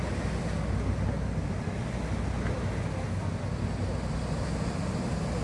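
Steady low drone of a boat engine running at an even speed, with wind noise over it.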